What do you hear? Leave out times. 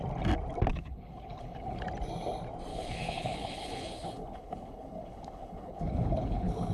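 Muffled underwater noise picked up through an action camera's waterproof housing during a scuba dive, steady and dull.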